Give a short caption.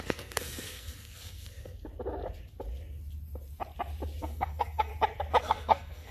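A hen clucking in short, quick notes while held pinned to the ground.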